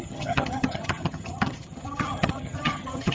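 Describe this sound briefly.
Basketball bouncing repeatedly on an outdoor hard court as it is dribbled, a string of sharp bounces, with players' voices calling out around it.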